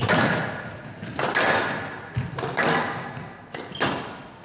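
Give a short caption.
Squash rally.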